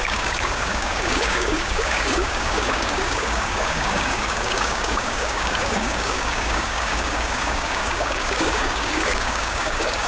outside te borders of the town, at the river
Vilniaus miesto savivaldybė, Vilniaus apskritis, Lietuva, 19 October 2019, ~14:00